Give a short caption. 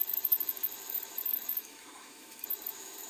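A 5.2 mm drill bit running in a drilling machine's spindle and cutting a clearance hole through an aluminium timing pulley. The cutting gets louder.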